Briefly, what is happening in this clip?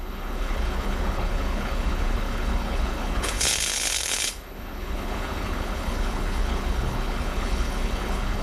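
Three bursts of welding arc crackling.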